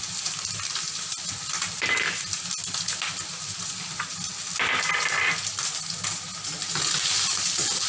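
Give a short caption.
Cubed pork and ham luncheon meat and minced garlic sizzling in hot oil in a frying pan, with a spatula scraping and tapping the pan as it stirs them.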